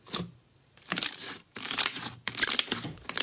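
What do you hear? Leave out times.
Hands pressing and squeezing a large mound of pink slime on a layer of clear red slime, making crackling, squelching pops.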